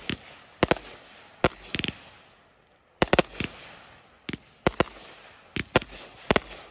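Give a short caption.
Sky Bacon 1500-Gram Finale, three 500-gram fireworks cakes firing together.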